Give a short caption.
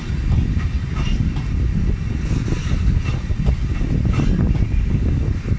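Train hauled by a Škoda class 182 electric locomotive rolling past, a steady heavy rumble with irregular clicks of wheels over the rails.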